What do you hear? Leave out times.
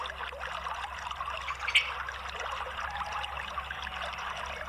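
Orange-headed thrush calls over steadily running water.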